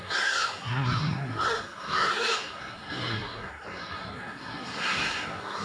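A pen of young pigs grunting, a string of short, uneven calls from several animals at once.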